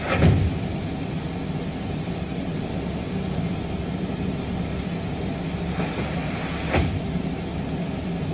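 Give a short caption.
Steady hum of woodshop machinery.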